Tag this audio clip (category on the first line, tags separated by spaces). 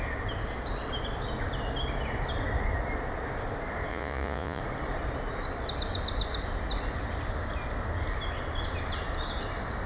Soundscapes > Nature
field-recording raspberry-pi meadow soundscape nature